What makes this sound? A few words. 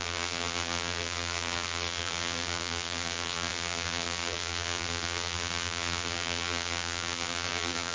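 rain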